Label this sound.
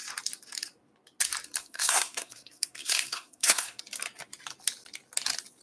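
card pack wrapper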